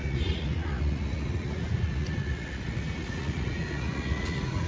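Steady low rumble of a distant engine, with a faint high whine slowly falling in pitch and a few light ticks near the end.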